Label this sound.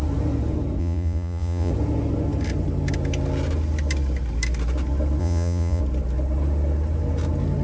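truck engine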